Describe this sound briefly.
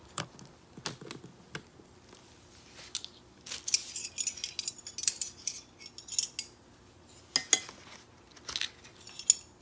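Steel combination wrenches and sockets clinking and knocking as they are picked up and put away in a hard plastic tool case: irregular sharp metallic clicks, some louder clanks.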